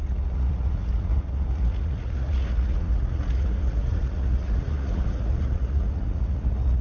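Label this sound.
car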